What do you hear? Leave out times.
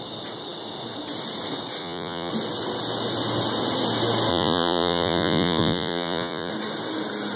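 Aerosol spray-paint can hissing in long sprays of black paint, with short breaks between passes.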